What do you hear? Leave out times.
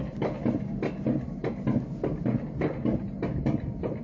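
Alpine coaster sled being hauled uphill on its steel tube track: a steady rumble and rattle with frequent clacks.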